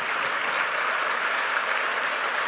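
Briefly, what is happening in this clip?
Audience applauding steadily.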